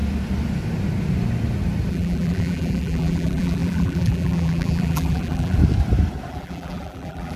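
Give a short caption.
Toyota Avanza's engine running at low speed as the car pulls into a parking space close by, a steady low rumble.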